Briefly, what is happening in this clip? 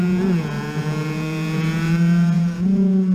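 Honda NSR50's small two-stroke single-cylinder engine racing on track. Its pitch climbs and falls over and over as the throttle is opened and closed through the corners.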